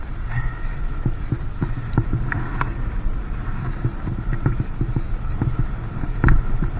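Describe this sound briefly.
Bicycle rolling along a tarmac lane, heard from the bike-mounted camera.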